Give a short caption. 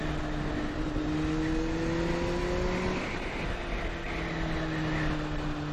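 Kawasaki Z800 inline-four motorcycle engine heard from the rider's seat under wind rush.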